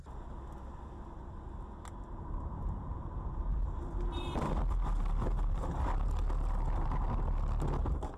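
A car heard from its own dashcam runs off the road and bounces over rough ground into bushes: a heavy, very loud rumbling and scraping lasts about four seconds, then drops away suddenly near the end.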